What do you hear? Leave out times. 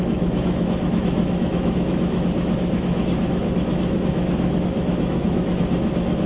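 Whirlpool WTW7300DW top-load washer in its spin cycle: the basket spinning wet clothes at a steady speed, with an even motor whir and a steady low hum.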